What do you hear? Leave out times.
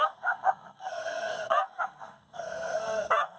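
A dog barking and howling in a string of about a dozen long, drawn-out calls with short gaps between them, set off by its own reflection in a mirror.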